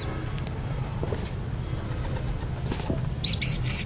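Birds chirping: a quick run of high, repeated chirps near the end over a steady low background rumble with a few faint taps.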